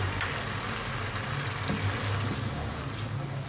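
Fried masala sizzling in a non-stick pan as yogurt is stirred into it with a wooden spatula: a steady hiss over a low hum, with one light tap about half a second in.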